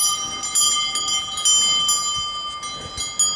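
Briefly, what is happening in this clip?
Cowbells on the necks of grazing cattle clanking irregularly as the cows move their heads, several bells of different pitch ringing over one another in uneven clusters of strikes.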